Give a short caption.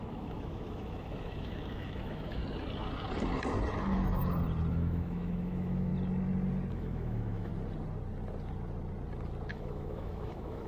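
Wind and road noise from a bicycle on the move, with motor vehicles passing close by: two loud swells that build and fade.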